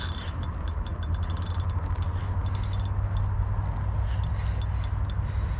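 Spinning reel being cranked, its gearing giving a quick run of small irregular clicks, over a steady low rumble of wind on the microphone.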